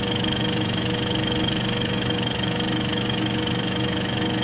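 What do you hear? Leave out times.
Steady mechanical whir of a 16mm film mechanism running, an even machine sound with several constant tones that does not change.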